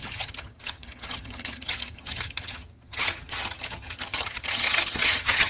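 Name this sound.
snack packet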